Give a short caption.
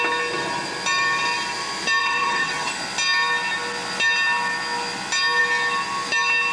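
Steam locomotive No. 30, a 2-8-2 Mikado, hissing steam.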